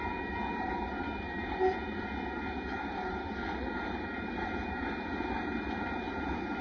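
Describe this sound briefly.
Union Pacific rock train's loaded hopper cars rolling past a grade crossing: a steady rumble of steel wheels on rail, broken by a few sharp clanks.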